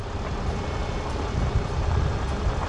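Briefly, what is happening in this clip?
Vehicle driving on a dirt road with washboard ripples: a steady low rumble of tyres and engine.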